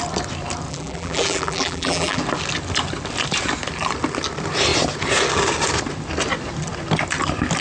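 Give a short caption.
Close-up eating sounds from crispy roasted pork belly (lechon): the crackling skin crunches and the meat is chewed.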